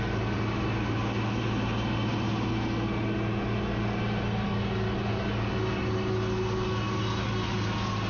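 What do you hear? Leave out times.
A vehicle engine running at a steady speed, a constant low drone that does not rise or fall.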